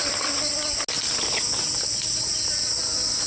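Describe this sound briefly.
Steady high-pitched chorus of insects, unbroken throughout, with scattered faint clicks and rustles from leaves being handled.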